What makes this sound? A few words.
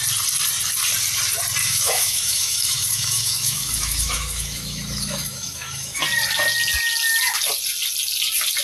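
frying pan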